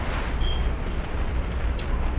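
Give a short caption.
Close-up eating sounds: a person chewing a mouthful of seafood.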